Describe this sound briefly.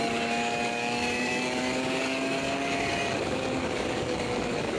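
Yamaha 750 two-stroke racing motorcycle engine heard from on board at speed. It revs up in pitch through the gears and drops sharply at each gear change, easing off and falling in pitch into the corners, over steady wind rush.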